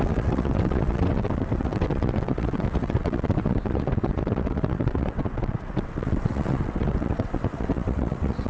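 Wind buffeting the microphone of a moving car, a rough, gusty rush over low road noise.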